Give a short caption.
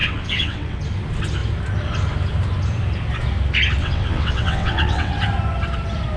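Red-whiskered bulbuls calling with short chirps and brief warbled phrases, scattered through the whole stretch, with sharp clicks and flutters among them.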